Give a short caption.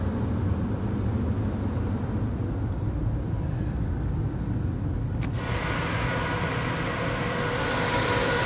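Tunnel car wash dryer blowers running.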